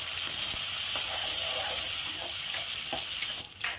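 Chopped onions and green chillies sizzling in hot oil in a kadhai while a metal spatula stirs them, with faint scrapes of the spatula against the pan. The sizzle dips briefly near the end.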